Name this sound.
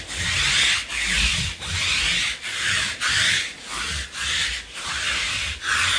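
lint roller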